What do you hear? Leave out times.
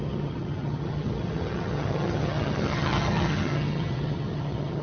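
Road traffic on a hillside road.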